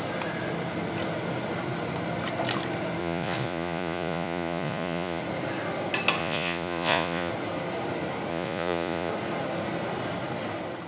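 Steady rushing noise of a pot of water heating on a stove, with a few sharp clinks of cookware, the loudest about two thirds of the way through, as beef chunks go into the pot and its glass lid is set on.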